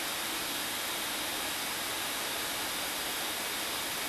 The University of Texas at Austin, Austin, TX, USA - Chilling Station No. 04
Recorded with a Marantz PMD661 and a pair of DPA 4060s.